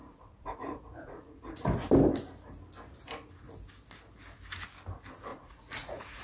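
American Akita panting and snuffling at close range during rough play. There is one loud short vocal burst from the dog about one and a half seconds in, and quick light clicks and scuffles throughout.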